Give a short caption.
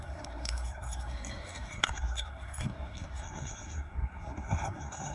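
A few sharp clicks and taps from handling a spark plug and its cardboard packaging.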